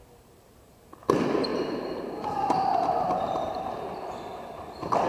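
A single sharp crack of a softball bat hitting the ball, then a burst of shouting and cheering echoing in a large hall, with a second loud swell of shouting near the end.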